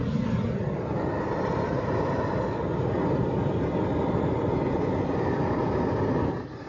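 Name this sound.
engine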